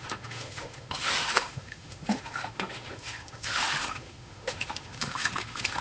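Water poured into a metal pot of peeled corn cobs, carrots and potatoes, in two stronger pours about two seconds apart with smaller splashes between; near the end, hands slosh and rub the vegetables in the water.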